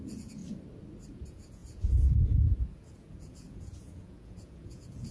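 Pencil scratching on graph paper in short faint strokes as small figures are written, with a soft low thump about two and a half seconds in.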